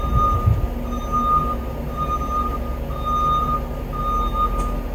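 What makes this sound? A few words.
beeping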